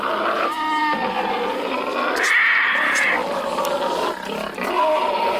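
Monster-like growling and roaring voices, sustained and overlapping, with a brief rattling growl about half a second in.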